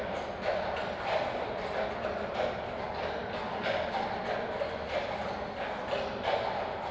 Tunnel at Paris, Francja - (376) BI Horses in a tunnel
Binaural recording of a horse patrol walking into a tunnel.
Sony PCM-D100, Soundman OKM
Île-de-France, France métropolitaine, France